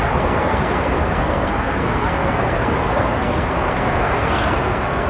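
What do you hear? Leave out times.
Steady outdoor background noise: a low hum and rumble typical of distant city traffic.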